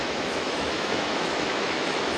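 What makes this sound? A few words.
waterfall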